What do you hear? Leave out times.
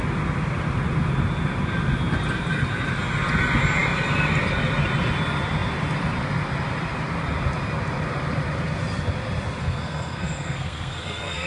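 Steady engine and road rumble of a moving vehicle, heard from inside while driving through city streets.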